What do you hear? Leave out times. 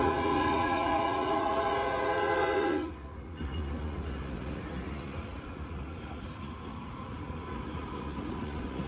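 Diesel freight locomotive's multi-chime air horn sounding a series of long blasts broken by a few short ones, over the steady low rumble of the train.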